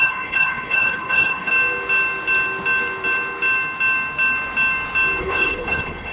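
Railroad crossing bell ringing at an even pace, about two to three strikes a second, each strike ringing out before the next. It stops near the end.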